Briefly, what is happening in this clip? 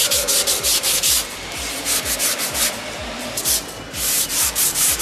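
Hand sanding of cured UV body filler on a steel van door with P150 abrasive on a hand pad: quick back-and-forth rasping strokes with a few brief pauses. This is the first, coarse cut of the filler right after curing.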